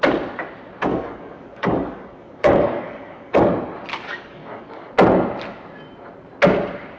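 Axe blade biting into the side of a log over and over as it is hand-hewn flat: about ten sharp chops at a steady pace of roughly one a second.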